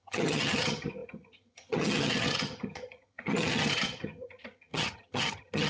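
Beta Evo 125 two-stroke engine being kicked over with a compression gauge in the plug hole for a compression test. Three long turning-over sounds, each fading away, then a quick run of short regular strokes, about two or three a second.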